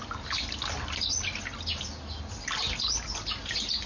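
Tap water pouring and splashing into a stainless steel sink of water while leafy greens are rinsed and lifted out by hand; the splashing is uneven.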